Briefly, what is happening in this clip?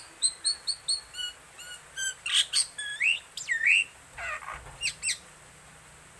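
Black-winged myna (jalak putih) calling in bursts of short, sharp whistles and chirps, many of them sweeping down in pitch, with brief pauses between bursts.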